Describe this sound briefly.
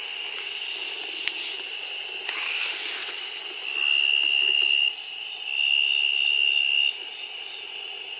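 Evening chorus of crickets and other night insects: steady, shrill, overlapping high-pitched trilling.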